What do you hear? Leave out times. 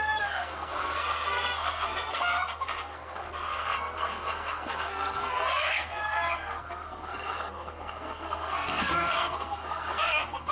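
A flock of chickens clucking and cackling continuously in a chicken house, with a few sharp knocks scattered through.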